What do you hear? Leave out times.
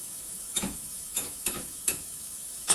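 Tap water running steadily into a stainless steel saucepan in the sink, filling it with water.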